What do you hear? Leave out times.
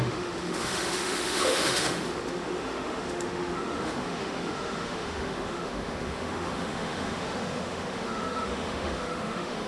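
Diesel engines of a Tigercat 234B log loader and a John Deere 748L grapple skidder running steadily, with a backup alarm beeping on and off.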